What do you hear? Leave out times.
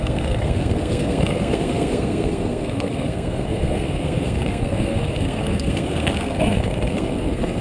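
Steady wind buffeting on a helmet camera's microphone as a mountain bike runs fast downhill over a rocky dirt trail, mixed with the rumble of the bike over the ground and a few sharp knocks.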